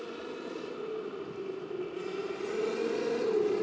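Traxxas X-Maxx electric RC monster truck at full throttle: a steady brushless-motor and drivetrain whine with tyre noise on gravel, growing louder as it approaches.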